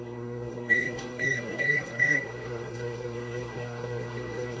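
Danby countertop microwave oven running with a steady hum. About a second in come four short, high keypad beeps, about half a second apart.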